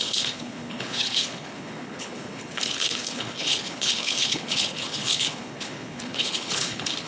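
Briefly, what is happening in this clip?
Potting mix being scooped, poured into a plastic nursery pot and pressed down by hand: irregular bursts of dry rustling and crackling soil, several clusters with quieter gaps between.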